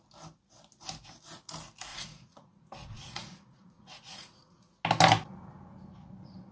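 Kitchen knife cutting a raw chicken wing in two on a bamboo cutting board: a run of short scraping, crunching strokes. A louder knock comes about four and a half seconds in, as the cut finishes, then a faint steady hum.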